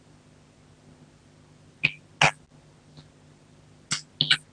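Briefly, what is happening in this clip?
Sharp plastic clicks of whiteboard marker caps being pulled off and snapped on.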